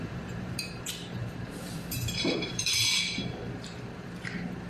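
Metal forks clinking and scraping against ceramic bowls as instant noodles are eaten, with slurping; a few short clinks and bursts, the loudest about three seconds in.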